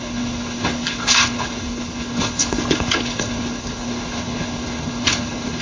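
Ceiling fan running with a steady low hum, with scattered light clicks and taps over it, the sharpest about a second in and a small cluster near the middle.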